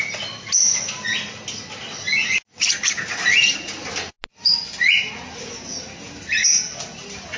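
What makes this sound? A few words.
lovebird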